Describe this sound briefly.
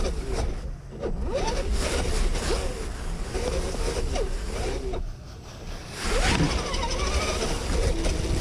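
Electric motor and geared drivetrain of a 1/10 scale RC crawler whining, the pitch rising and falling with the throttle.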